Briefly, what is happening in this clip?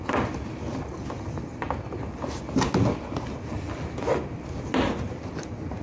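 A bungee cord being twisted and pulled tight through a fitting on a plastic kayak hull: a handful of short rubs and soft knocks of cord and hands against the hollow plastic, irregularly spaced.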